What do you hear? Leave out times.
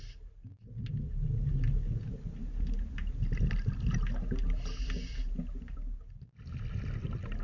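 A scuba diver breathing through a regulator underwater.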